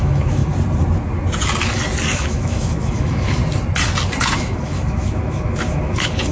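Plastic spoon stirring a thick baking soda and water paste in a bowl: faint soft scraping, with a few light clicks of the spoon against the bowl in the second half.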